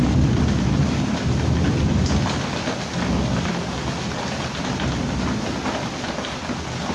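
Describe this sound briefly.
Heavy rain falling steadily.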